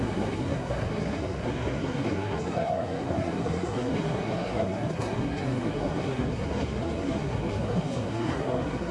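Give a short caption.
Freight train wagons rolling past at close range: a steady, loud rumble of wheels on rail.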